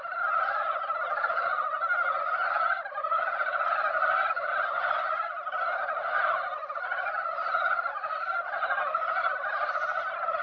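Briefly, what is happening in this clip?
A breeding chorus of many male Korean brown frogs calling at a spawning pond. Their overlapping calls run together into a steady, unbroken din.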